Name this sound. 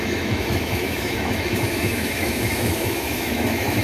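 train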